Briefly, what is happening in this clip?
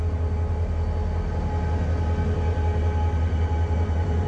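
Towed Alvia S730 train rolling past close by on the track.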